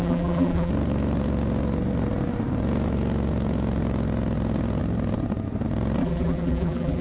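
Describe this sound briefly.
Triumph Scrambler 1200 XC's 1200 cc parallel-twin engine running as the bike cruises.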